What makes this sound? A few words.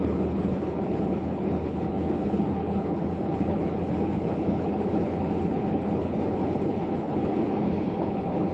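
vehicle interior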